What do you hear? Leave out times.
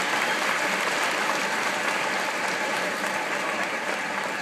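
Audience applauding steadily, the clapping slowly dying down.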